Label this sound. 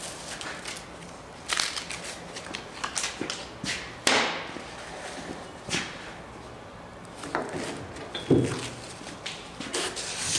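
sanding block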